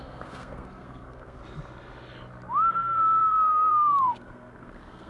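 A person whistling one long note about two and a half seconds in: it rises quickly, holds for about a second and a half, and slides down at the end.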